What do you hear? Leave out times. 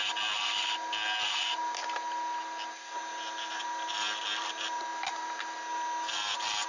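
Wood lathe running with a steady whine while a carbide diamond-point tool cuts into the spinning wooden bowl's rim in two spells of hissing, scraping cuts.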